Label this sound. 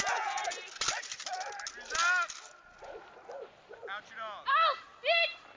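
dog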